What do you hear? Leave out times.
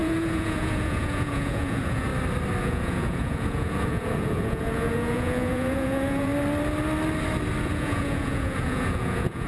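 Open-wheel race car's engine heard from onboard at race pace.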